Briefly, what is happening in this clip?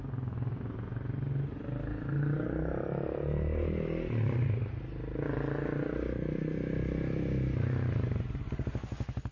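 Honda CBR250R single-cylinder engine running close by, a steady low rumble with its pitch rising and falling.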